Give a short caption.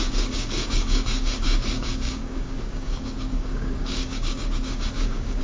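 Blue colored pencil scratching on paper in runs of quick, short strokes, with brief pauses between the runs.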